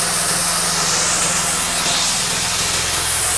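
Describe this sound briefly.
Small single-cylinder petrol engine running steadily under load, driving a hammer-mill chopper-grinder that grinds dried corn kernels into flour, with a loud steady hiss from the milling.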